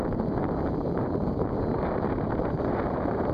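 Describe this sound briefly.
Wind buffeting the microphone: a steady, loud rumbling rush with no clear pitch.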